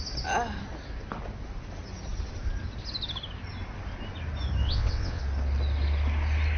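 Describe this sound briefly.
Small birds singing and chirping in the background.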